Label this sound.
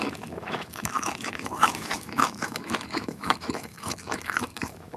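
eating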